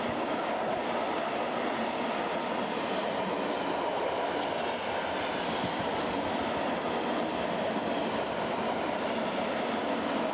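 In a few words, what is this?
freight train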